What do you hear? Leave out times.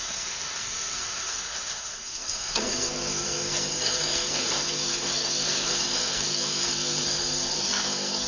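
Home espresso machine and coffee grinder at work.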